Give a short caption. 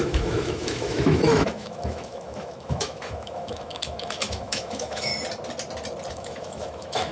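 A cat eating dry kibble and canned food from a bowl: crunching and chewing heard as many small clicks.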